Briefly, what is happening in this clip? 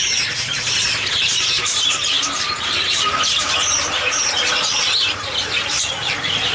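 A flock of budgerigars chattering, with many quick, high, overlapping chirps and squawks that never let up.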